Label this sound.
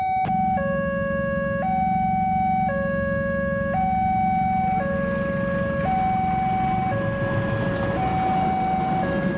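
crossing alarm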